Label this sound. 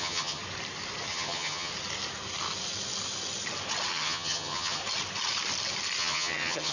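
hose spray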